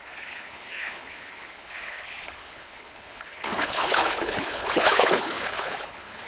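Water splashing and sloshing close to the microphone for about two seconds, starting a little past the middle, after a quieter stretch with a few faint bird calls.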